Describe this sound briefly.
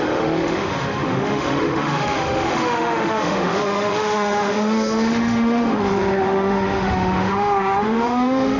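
Ford Escort rally car's engine running hard, its note climbing under throttle and dropping at each gear change or lift, over and over.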